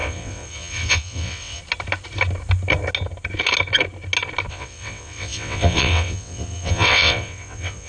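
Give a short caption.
Footsteps crunching through dry leaf litter, with irregular crackles and low bumps from the gun-mounted camera jostling as the player walks.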